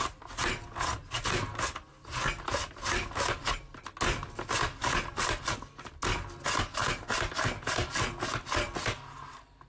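Upright mandoline vegetable chopper slicing a raw potato into french fries as its handle is worked in quick strokes: a rapid run of crisp chopping clicks, about three or four a second, that stops near the end.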